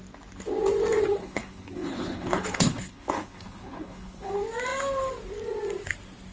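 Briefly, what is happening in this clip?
Kittens mewing.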